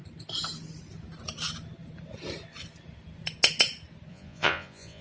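A steel spoon clinking and scraping against a metal kadai and a ceramic bowl as roasted fenugreek seeds are scooped out: a scattering of separate sharp clinks at uneven gaps, the loudest a few seconds in.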